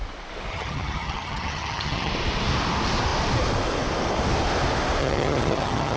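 Surf washing up and foaming over the beach, with wind buffeting the microphone; the rushing grows louder over the first few seconds and then holds.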